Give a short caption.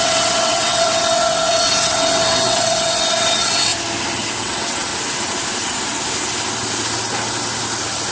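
Industrial thickness planer starting up.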